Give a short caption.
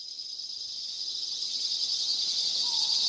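Forest ambience fading in.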